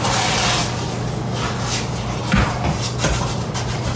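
A spoon stirring and scraping wet sugar paste in a container: soft gritty rubbing, with one sharp knock about two and a half seconds in.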